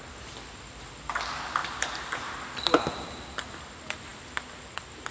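Table tennis ball clicking off rubber paddles and the table in a short rally, with a sharp ringing hit about two and a half seconds in, followed by a few scattered single ball taps.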